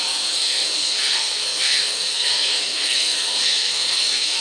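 Steady hiss with no speech.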